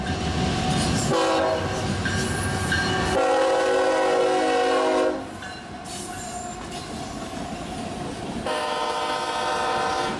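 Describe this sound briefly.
Air horn of CSX GE freight locomotives sounding as the train approaches.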